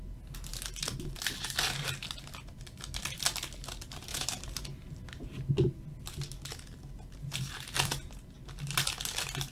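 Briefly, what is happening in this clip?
Upper Deck Trilogy hockey card pack wrappers being slowly torn open by hand, crinkling and tearing in irregular bursts.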